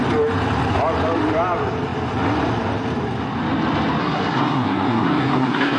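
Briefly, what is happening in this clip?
V8 engines of vintage gasser drag cars running loud and hard on a drag strip.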